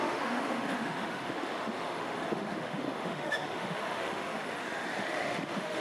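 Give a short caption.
Street traffic: cars driving slowly past one after another, giving a steady road noise.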